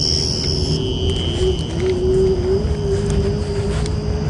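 Electric scooter's motor whining in sport mode on an uphill climb, one steady tone creeping slowly higher in pitch, over a low rumble. Crickets chirp at first and fade out about a second in.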